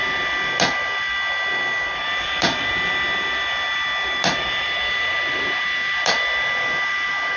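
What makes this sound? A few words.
IPL device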